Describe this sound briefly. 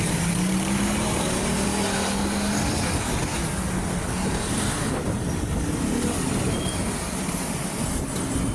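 Road traffic heard from a bicycle riding beside it: cars and motorbikes running close alongside, a steady engine and tyre rumble with engine tones rising and falling as vehicles pass.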